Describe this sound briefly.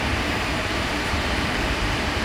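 Passenger train running, a steady low rumble heard from inside the carriage.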